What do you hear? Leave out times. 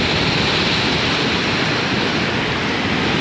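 Sea surf breaking over rocks: a steady rushing, churning wash of waves and foam.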